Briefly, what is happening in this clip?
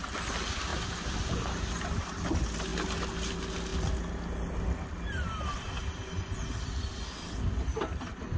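JCB backhoe loader running while its digging arm works a flooded pond pit, with wind rumbling on the microphone.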